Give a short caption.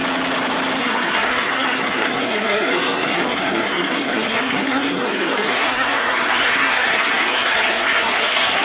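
Perkins 6354 turbocharged six-cylinder diesel engine running steadily on a generator set.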